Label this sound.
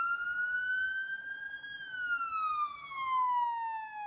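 siren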